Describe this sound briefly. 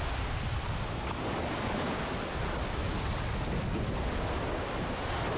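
Bow wave of a sailing ship under way, water rushing and splashing along the hull, with wind buffeting the microphone in a steady loud rumble.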